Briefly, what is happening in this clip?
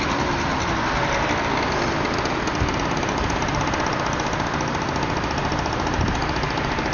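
Road traffic at a junction: cars driving past with steady tyre and engine noise.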